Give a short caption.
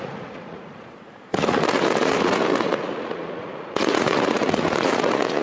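Aerial fireworks display.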